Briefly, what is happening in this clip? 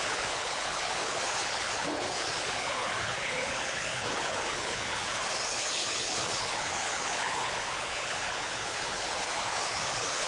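Radio-controlled race cars running on a dirt oval.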